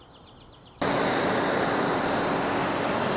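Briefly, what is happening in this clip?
Pressure-washer water jet spraying against a car's bodywork during the rinse.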